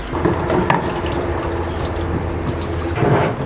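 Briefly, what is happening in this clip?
Water running from a kitchen tap into a plastic bowl in a stainless-steel sink, with a few knocks and clatters as the bowl is handled.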